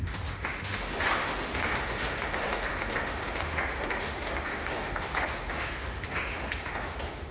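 Audience applauding: many hands clapping together, starting just after the opening and stopping sharply near the end.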